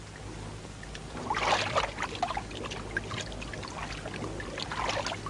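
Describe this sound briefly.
Water splashing and sloshing at the side of a small boat, in scattered splashes and drips.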